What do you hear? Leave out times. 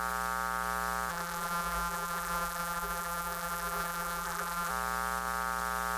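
Steady electrical buzz in the audio feed, a drone of many evenly spaced tones over faint hiss that does not change.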